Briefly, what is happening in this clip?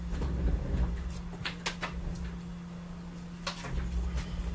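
Tarot cards being handled and shuffled on a table: scattered clicks and short rattling runs of cards.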